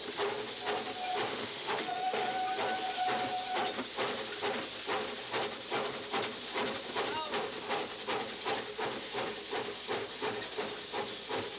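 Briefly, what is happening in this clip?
Steam locomotive Reno, a Baldwin 4-4-0, running, heard from inside its cab: a steady hiss of steam over a rhythmic exhaust chuff. A short high squeal comes and goes several times.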